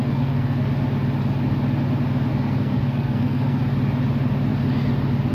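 A steady, unchanging low hum of a running motor or fan.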